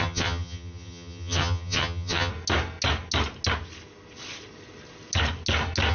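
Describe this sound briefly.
Meat tenderizer pounding chicken breast under plastic wrap on a plastic cutting board, flattening it for cutlets.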